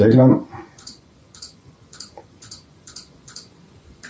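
Computer keyboard keys clicking in a steady run, about two presses a second, as a number is edited in a text field.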